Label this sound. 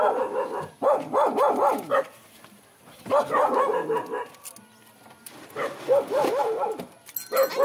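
dog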